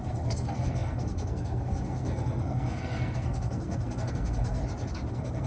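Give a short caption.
Freshly sharpened Mondo Llama coloured pencil scratching back and forth on a colouring-book page, a soft continuous scratching, over a low steady hum.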